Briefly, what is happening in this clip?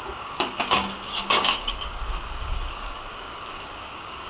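Steady rain falling, with a few scattered knocks and clinks as items are set down on a metal table.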